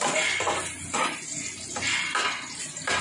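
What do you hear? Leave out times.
A spoon scraping and knocking against a frying pan while stirring sliced hotdogs frying in oil, about seven strokes, over a steady sizzle.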